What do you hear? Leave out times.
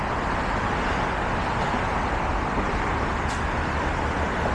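Steady, dense traffic noise from a busy multi-lane freeway of cars and trucks, heard from an overpass above it.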